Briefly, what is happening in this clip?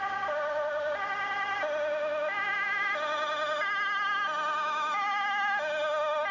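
A Dutch fire engine's two-tone siren alternates between a high and a low note, each note with a fast warble, as the truck approaches and passes.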